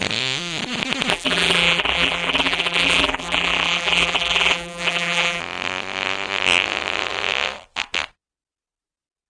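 One long fart lasting about eight seconds, wavering up and down in pitch with a fluttering rattle, ending in two short puffs.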